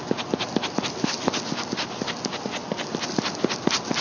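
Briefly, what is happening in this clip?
Makeup sponge dabbing and rubbing cream foundation onto dry skin.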